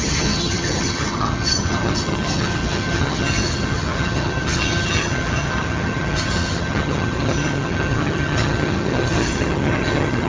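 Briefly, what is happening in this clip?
Freight cars of a manifest train rolling past at a grade crossing: a steady rumble and clatter of steel wheels on the rails.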